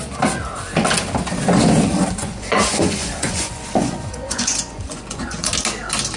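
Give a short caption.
Packing being pulled out of a new microwave oven.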